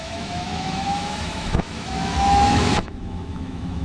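Alstom Citadis Spirit light rail train's electric traction drive whining, the whine rising in pitch as the train picks up speed, over a low rumble of the ride. About two seconds in, a knock starts a louder rush of noise that cuts off suddenly about a second later.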